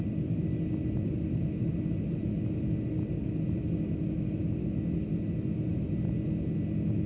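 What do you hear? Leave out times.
Boeing 747-400's General Electric CF6-80C2 turbofan engines running steadily at climb power after takeoff, heard inside the cabin over the wing as a loud, low, unbroken drone with a steady hum.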